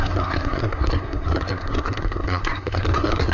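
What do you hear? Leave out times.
Mountain bike riding fast down a rough dirt trail: a constant clatter and rattle as it jolts over roots and rocks, with tyre noise and a steady low rumble.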